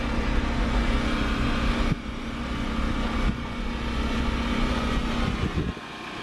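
Steady low rumble of a 1979 Chevy C10 being towed on a dirt road: road and wind noise in the open, windshield-less cab, with the towing side-by-side UTV's engine droning ahead. The rumble eases near the end.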